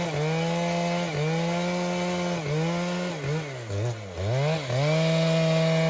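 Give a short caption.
Large professional two-stroke chainsaw dropping back from full throttle.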